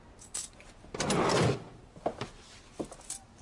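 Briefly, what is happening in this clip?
Handling and movement noises.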